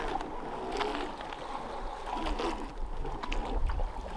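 Small radio-controlled boat with an electric motor running in close with a thin steady whine. Underneath are the rumble of wind on the microphone and water washing against rock, with a few small knocks.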